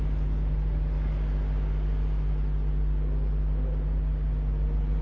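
Steady low electrical hum with an even hiss over it, the constant background noise of the room and its microphone system.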